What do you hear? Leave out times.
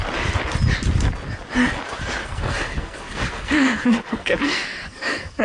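A horse's hoofbeats at speed on grass, heard from the saddle, with a low rumble under them as it approaches and goes over a small log fence.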